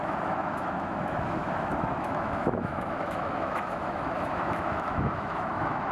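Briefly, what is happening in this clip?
Steady roar of a large car ferry's engines running at the berth, an even noise with a low rumble beneath it.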